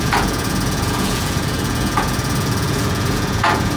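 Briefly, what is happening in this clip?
Sharp clicks of a carrom striker on the wooden carrom board and its pieces, five in all.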